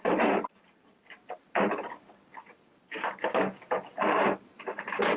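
Rigid clear plastic packaging being handled: a plastic lid lifted off a plastic box and parts shifted in a plastic tray, in several short clattering, rustling bursts.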